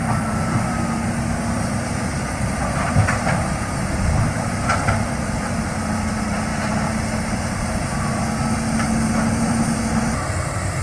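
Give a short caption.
Hitachi crawler excavator's diesel engine running steadily with a steady whine over it, and a few sharp knocks as it works through brush.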